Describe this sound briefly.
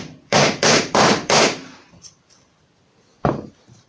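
Hammer driving small brass-headed nails through pre-drilled holes in thin wooden strips into a plywood board.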